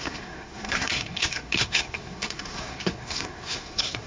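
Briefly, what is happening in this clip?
Plastic bubble-wrap packaging crinkling and rustling as it is pulled from a cardboard box and unwrapped.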